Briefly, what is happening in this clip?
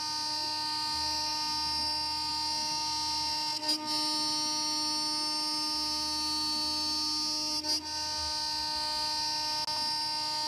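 CNC router's 2.2 kW spindle milling a pocket in 20 mm aluminium plate with an end mill: a steady high whine of spindle and cut.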